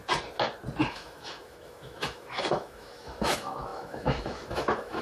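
Cardboard helmet box being opened by hand: a scatter of short taps, scrapes and rustles as the top flaps are pulled open and the lid lifted.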